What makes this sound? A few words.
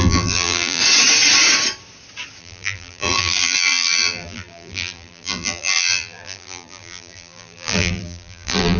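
tile scraping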